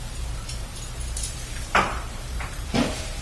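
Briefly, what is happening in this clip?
Knocks and clatter of day-bed frame parts being handled and fitted during assembly.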